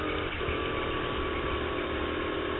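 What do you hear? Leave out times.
Onboard sound of a racing go-kart's motor running at speed, its pitch rising and falling with the kart's speed.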